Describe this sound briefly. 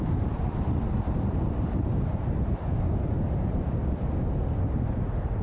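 Steady road noise from a car driving along an underground concrete roadway: a low rumble of tyres and wind.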